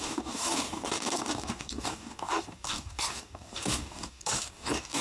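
A taped cardboard box being opened by hand: packing tape and cardboard tearing and scraping, with several sharp clicks in the second half.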